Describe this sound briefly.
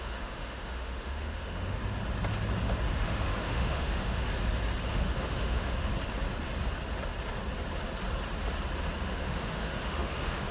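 Jeep Wrangler Unlimited (JKU) driving slowly through shallow floodwater, heard from inside the cabin.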